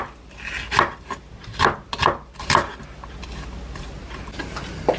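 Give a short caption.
Kitchen knife chopping green onions on a wooden cutting board.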